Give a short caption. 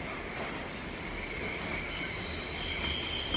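R143 subway car heard from inside while it runs: a steady rumble of steel wheels on the track.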